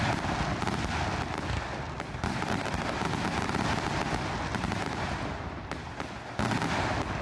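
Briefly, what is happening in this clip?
Fireworks finale barrage: aerial shells bursting in rapid succession amid continuous crackling.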